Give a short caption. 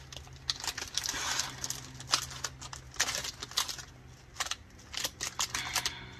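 Plastic packaging of a diamond-painting kit crinkling and rustling in irregular bursts as it is handled, over a faint steady low hum.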